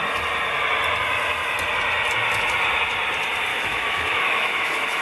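HO scale model diesel locomotive running along the track, its small electric motor and gears making a steady whirr.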